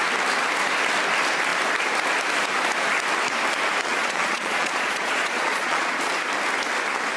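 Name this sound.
applause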